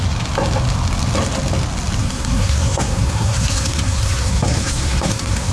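Diced potatoes and sausage sizzling in a skillet on a portable propane grill, stirred with a wooden spatula that scrapes against the pan about six times.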